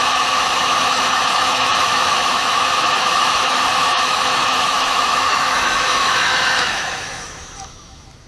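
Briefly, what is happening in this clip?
Electric heat gun blowing steadily, shrinking adhesive-lined heat-shrink tubing over wiring terminals.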